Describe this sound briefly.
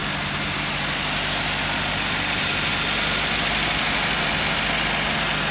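Datsun 510 engine idling steadily: a constant low hum with an even steady hiss over it.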